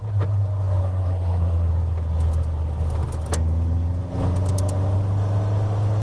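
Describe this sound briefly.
Onboard sound of a Caterham Seven race car's four-cylinder engine running at low speed in a low gear. Its pitch rises several times as it picks up a little speed and drops back, with occasional sharp knocks.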